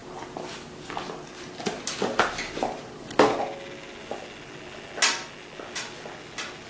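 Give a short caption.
Sparse light knocks and clicks of an Airedale terrier moving about a glass-topped table set with paper plates and across a hardwood floor.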